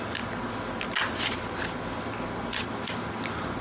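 A deck of tarot cards being shuffled by hand: a string of soft, irregular card snaps, with one louder snap a little over a second in.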